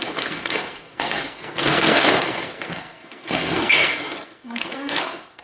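Paper and plastic rubbish bags rustling in irregular spells as hands rummage through them for drinking glasses, with a sharp glass clink about three and a half seconds in.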